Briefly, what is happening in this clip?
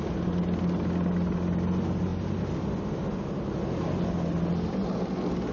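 Steady low engine rumble with a droning hum.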